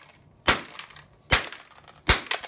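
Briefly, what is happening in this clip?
A hammer repeatedly smashing an aluminium drink can on a concrete floor: dozens of sharp metallic bangs at an uneven pace, with the crunch and crinkle of the flattened can between blows.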